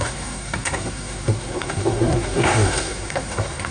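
Light handling clicks and taps as fingers press rubber membrane pads against the button contacts of an opened 1980s Bush clock radio, with a short rustle about two to three seconds in. A steady low hum runs underneath.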